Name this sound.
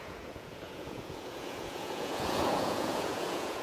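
waves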